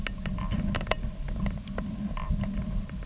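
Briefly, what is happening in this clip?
Muffled low rumble from the balloon payload's onboard camera housing, with scattered sharp clicks and creaks as the payload moves.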